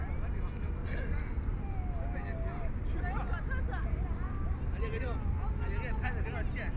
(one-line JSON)
{"title": "the Bund, Shanghai - Stood by the river", "date": "2013-12-02 11:46:00", "description": "sound of the Boat traveling through, Many tourists, In the back of the clock tower chimes, Binaural recordings, Zoom H6+ Soundman OKM II", "latitude": "31.24", "longitude": "121.49", "timezone": "Asia/Shanghai"}